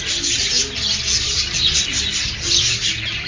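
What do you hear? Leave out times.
A flock of budgerigars chattering continuously: a dense mass of rapid, overlapping chirps and warbles.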